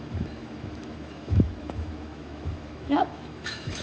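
Footsteps thudding down carpeted stairs, a few irregular soft thumps with the loudest about one and a half seconds in, over a faint steady hum. A short voice-like sound comes near the end.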